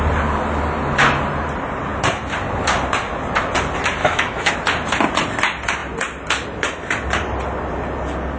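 Footsteps on hard paving: a run of sharp, fairly even steps, about four or five a second at their quickest, that start about a second in and stop a little before the end, over a low steady hum.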